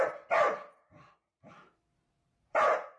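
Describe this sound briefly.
A dog barking in runs of several short, sharp barks.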